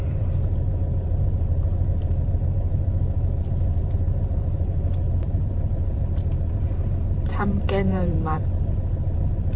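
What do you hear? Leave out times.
Steady low rumble of a vehicle cabin.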